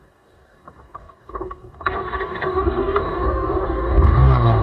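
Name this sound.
motorcycle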